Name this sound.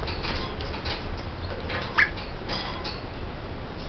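parrot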